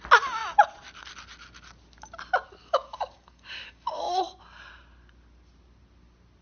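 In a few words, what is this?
nail file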